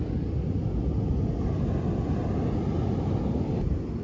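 Heavy surf breaking, a steady low rumble of waves, with wind buffeting the microphone.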